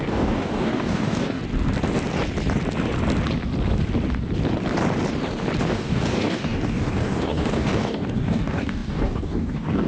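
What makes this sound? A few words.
wind noise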